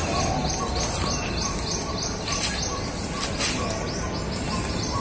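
Outdoor ambience with a high chirp repeating steadily about three times a second and faint birdsong. A few soft taps come through about a second in and again around three seconds in.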